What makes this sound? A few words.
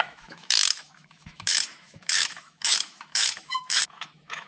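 ratchet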